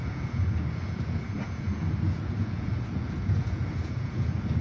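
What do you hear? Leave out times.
Steady rumble of an InterCity passenger train's wheels running on the track, heard from inside the coach.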